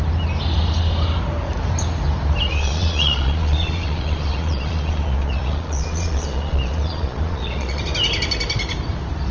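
Several short bouts of birds chirping and calling over a steady low rumble.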